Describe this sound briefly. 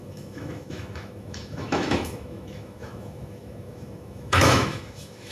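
Kitchen wall-cabinet doors and plastic storage containers being handled, heard as a few separate knocks and bumps.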